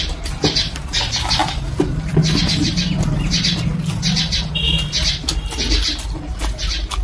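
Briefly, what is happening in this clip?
Close-miked eating sounds of two people chewing fried momos and Maggi noodles: an irregular, steady run of short crunches, lip smacks and mouth clicks.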